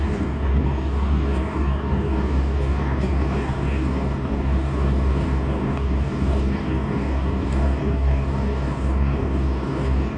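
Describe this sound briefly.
Tokyo Metro 16000 series electric train running, heard from inside the car: a steady rumble of wheels on rail.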